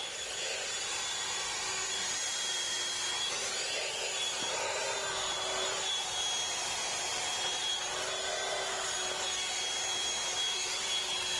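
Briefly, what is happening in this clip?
Black & Decker PAV1205 12-volt handheld car vacuum running with a steady high whine while its nozzle rubs along the floor carpet.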